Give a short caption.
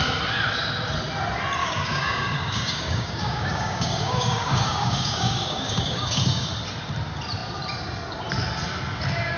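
A basketball being dribbled and bouncing on a gym court during play, with indistinct shouts from players and onlookers, echoing in a large hall.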